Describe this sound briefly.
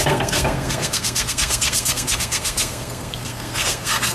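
A small white pad scrubbing the vinyl head of a wet Cabbage Patch Kid doll in quick, repeated strokes, rubbing marks off its cheeks. A faint steady hum lies underneath.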